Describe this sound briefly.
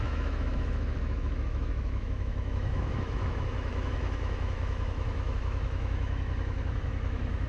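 Honda Africa Twin parallel-twin motorcycle engine running while riding, with wind and road noise.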